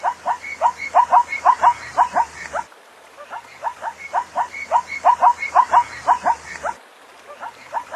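Zebra calling: a rapid series of short, rising, bark-like yelps, about four a second. The calls come in bouts of roughly three and a half seconds, broken twice by brief pauses.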